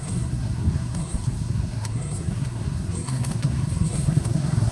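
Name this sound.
rumble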